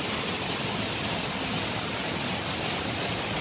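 Steady, even background noise like a constant hiss, with no distinct events.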